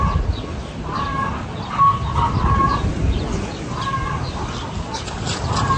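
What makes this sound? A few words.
chicken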